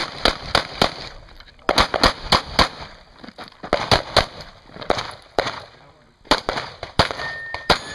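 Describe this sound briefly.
Handgun shots fired in rapid strings of several, with short pauses between strings, as a competitor runs a practical shooting stage.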